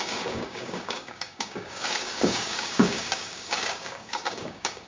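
Hand-cranked wooden-box automaton being worked, its thin corrugated metal sheet swinging with a crinkly rustle over irregular small clicks and rattles from the mechanism, the rustle thickening about two seconds in.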